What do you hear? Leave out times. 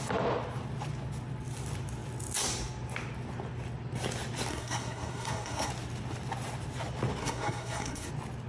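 Handling of a Theragun Elite's zippered carrying case and its cardboard packaging: irregular knocks, bumps and rustles as the case is lifted out of the box and set down, and the case's zipper pulled open.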